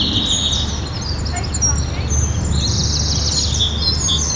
Shillingstone, Dorset, UK - Biplane and farmyard animals.
Farmyard ambiance in early spring.
Blandford Forum, Dorset, UK, 3 April